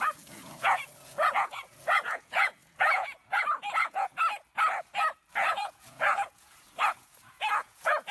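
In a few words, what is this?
dog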